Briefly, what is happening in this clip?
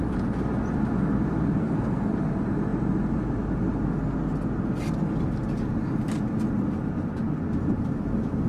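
Steady road and tyre noise with engine hum from a moving car, heard inside its cabin.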